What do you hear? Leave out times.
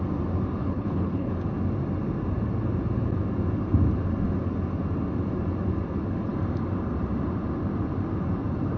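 Steady road and engine noise heard from inside a moving car's cabin.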